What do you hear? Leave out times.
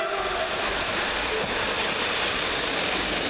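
SNCF BB 75000-class diesel-electric freight locomotive BB 75011 passing close with a train of VTG freight wagons.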